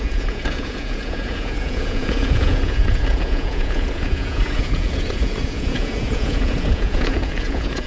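Mountain bike descending a packed-dirt trail at speed: tyres rolling over the dirt, the bike rattling, and heavy wind buffeting on the camera microphone.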